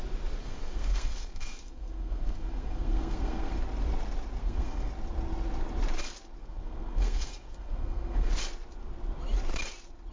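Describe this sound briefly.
Campervan driving on a wet road, heard from inside the cab: a steady low rumble of tyres and engine with a faint hum.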